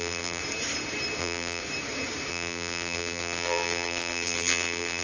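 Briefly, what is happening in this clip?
A steady background roar, with a few light clicks and rattles from a coiled black hose and cable being unwound and handled.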